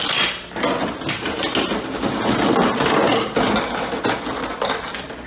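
Clear plastic blister-pack trays being handled and pulled apart, crinkling and clattering irregularly.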